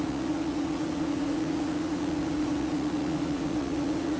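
A steady hum at one unchanging pitch over faint hiss: background room tone. The stirring of the soap batter is not heard.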